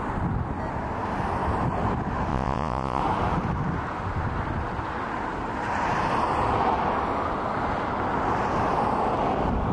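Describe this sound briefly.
Pierce fire engine's diesel engine running.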